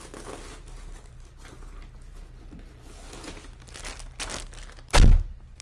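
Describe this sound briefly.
Rustling, crinkling and knocking of a bag and clothing being handled close to the microphone.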